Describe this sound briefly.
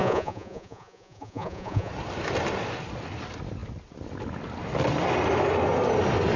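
Nissan Leaf electric car's tyres spinning and digging through deep snow, a rushing noise with no engine note. It comes in surges.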